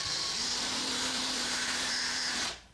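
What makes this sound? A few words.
cordless drill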